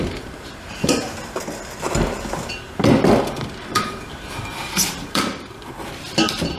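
A metal measuring cup clinking and knocking against a glass canister as brown sugar is scooped out, in a series of irregular sharp taps.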